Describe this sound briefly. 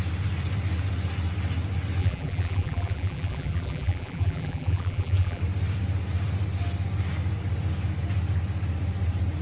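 A steady low hum throughout.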